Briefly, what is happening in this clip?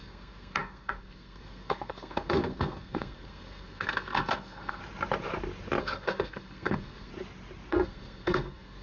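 Lunch containers being handled on a countertop: plastic lids fitted and clicked shut, containers set down and stacked, giving many sharp clicks and knocks at irregular intervals.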